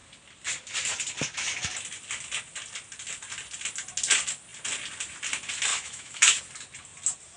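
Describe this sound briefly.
Irregular rustling, crinkling and clicking of things being handled close to the microphone.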